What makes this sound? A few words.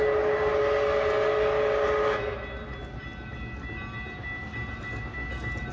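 steam whistle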